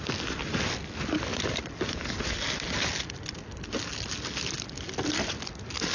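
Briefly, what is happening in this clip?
Footsteps crunching through dry leaves and twigs, irregular.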